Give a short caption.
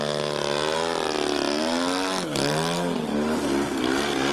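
Engine and propeller of a radio-controlled aerobatic model airplane in flight, the pitch rising and falling with throttle changes and fly-bys.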